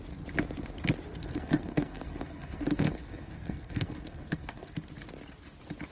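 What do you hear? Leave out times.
Wheels rolling over loose grit on a rough alley surface, with irregular crackles and clicks, over the low rumble of a car's engine as it passes close by.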